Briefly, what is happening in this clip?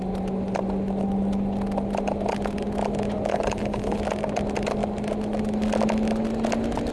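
Cabin sound of a 2011 Mitsubishi Lancer Evolution X GSR's turbocharged 2.0-litre four-cylinder running hard around a race track.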